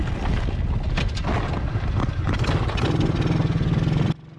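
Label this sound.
ATV engine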